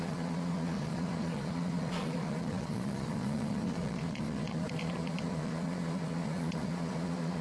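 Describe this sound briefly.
A steady low mechanical hum with a few faint clicks here and there.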